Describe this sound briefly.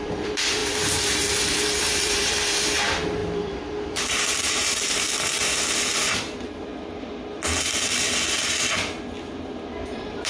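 Arc welding on steel tubing.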